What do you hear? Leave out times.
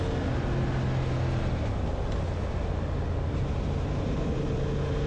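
Honda CB750 Hornet's parallel-twin engine running as the motorcycle rides along.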